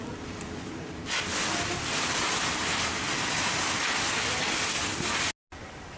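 Scratchy rubbing of a small piece of paper or sandpaper worked by hand against a stained wooden ceiling beam, in uneven strokes starting about a second in and cutting off suddenly near the end, with a few small clicks before it.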